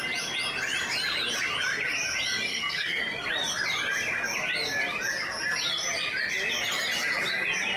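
Many caged white-rumped shamas (murai batu) singing at once: a dense, loud tangle of overlapping whistles and rapid chattering phrases that never lets up.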